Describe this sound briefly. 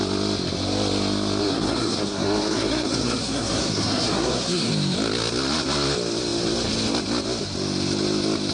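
Yamaha YFZ450 quad's single-cylinder four-stroke engine under hard riding, revving up and down again and again as the rider shifts and brakes for turns and gets back on the throttle.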